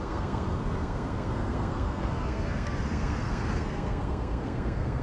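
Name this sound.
traffic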